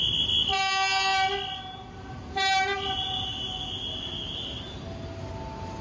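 Train horn sounding two blasts, a longer one of about a second and then a short one, over a steady high-pitched tone and a low rumble.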